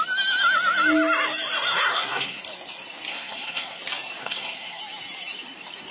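A horse whinnies loudly about half a second in: one long neigh that rises and then holds a wavering pitch. Around it come the irregular hoofbeats of several horses walking on gravel, with a fainter short whinny near the middle.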